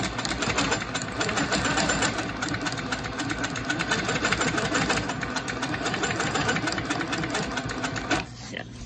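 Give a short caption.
Quilting machine stitching at a fast, steady rate while free-motion quilting a scalloped line along an acrylic ruler.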